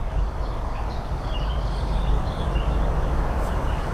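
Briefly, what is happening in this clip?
Outdoor ambience.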